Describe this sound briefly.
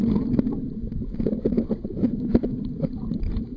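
Muffled underwater rumble of moving water picked up by a submerged waterproof camcorder.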